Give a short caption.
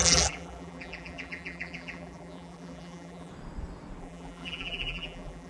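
A bird chirping in short, repeated trills, each a quick run of high notes.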